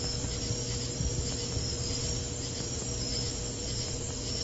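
Crickets trilling steadily, a continuous high-pitched chorus.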